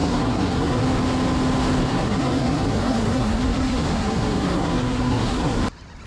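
Motorboat engine running steadily at speed, with a constant drone and rushing noise, ending abruptly near the end.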